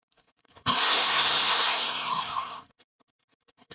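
Metal clamp-on straight edge scraping across a plywood sheet as it is slid into position for the next kerf cut. The sound starts about half a second in, lasts about two seconds and stops abruptly.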